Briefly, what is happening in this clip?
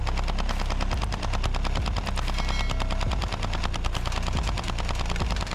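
Toy AK47-style blaster firing on full auto: a rapid, steady rattle of shots, one close after another without a break.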